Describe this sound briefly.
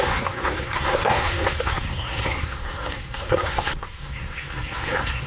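Children splashing and paddling with their hands in shallow river water: irregular small splashes and trickling.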